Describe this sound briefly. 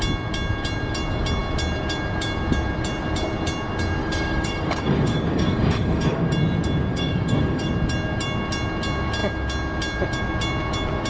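Railroad grade-crossing bell ringing steadily over the low rumble and clanks of a BNSF intermodal train's well cars rolling slowly past and coming to a stop.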